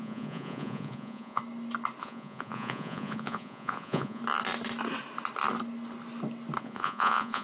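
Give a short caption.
Plastic Batman Legacy Mr. Freeze action figure being handled and stood on its display base: scattered light clicks and taps of plastic.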